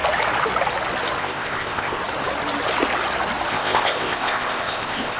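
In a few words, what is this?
stream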